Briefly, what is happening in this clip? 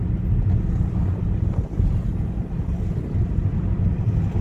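Car engine and road noise while driving, the engine note shifting up and down in pitch several times, with wind on the microphone.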